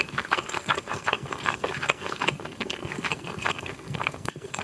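Close-miked chewing of a bite of grilled cheese fishcake: a steady run of small mouth clicks, several a second.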